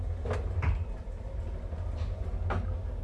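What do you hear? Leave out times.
Traction elevator car travelling in its shaft.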